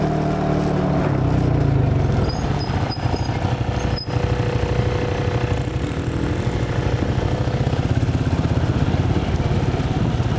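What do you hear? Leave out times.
ATV engine running along a rough dirt trail, its pitch rising and falling with the throttle. Later on it settles into a steadier, lower note.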